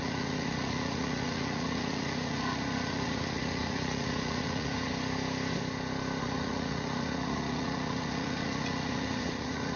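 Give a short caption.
Portable bandsaw mill's petrol engine running steadily as its band blade saws through a green ironbark log.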